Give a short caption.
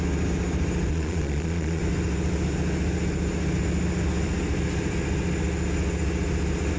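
AKN diesel multiple unit's diesel engine running steadily with a loud low drone and a thin high whine.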